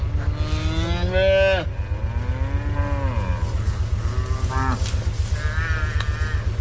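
Cattle mooing, about four calls, the first long and rising in pitch, over the steady low throb of an idling utility-vehicle engine.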